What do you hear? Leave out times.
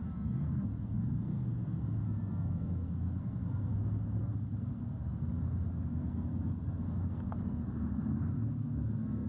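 Pickup truck engine running hard and loud under heavy load as the truck churns through deep mud, with a continuous low rumble whose pitch wavers as the revs rise and fall.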